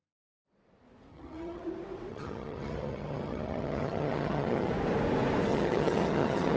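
Subway train running past close along a platform, growing steadily louder, with a whine that rises in pitch.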